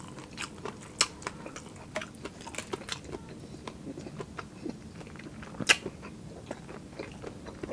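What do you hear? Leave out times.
Close-miked chewing and crunching of crispy deep-fried pork.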